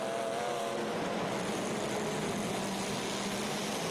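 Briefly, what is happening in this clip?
Several demolition derby cars' engines revving hard, loud and continuous, their pitch rising and falling again and again.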